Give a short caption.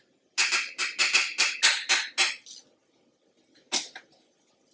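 A utensil stirring thick barbecue sauce in a stainless steel saucepan, scraping and tapping against the pan in a quick run of about ten strokes.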